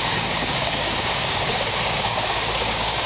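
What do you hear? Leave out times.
Mi-8-family military transport helicopters running: one hovering low while another's rotors turn on the ground. Their twin turboshaft engines and rotors make a steady noise that holds an even level throughout.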